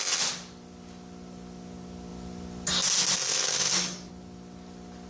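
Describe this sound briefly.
Wire-feed welder tack-welding a 16-gauge steel end cap onto a steel frame rail.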